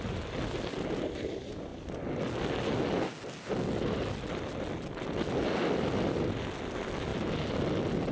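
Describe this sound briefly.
Wind rushing over a helmet-mounted camera's microphone, mixed with the snowboard's base and edges scraping over packed snow, swelling and fading through the turns.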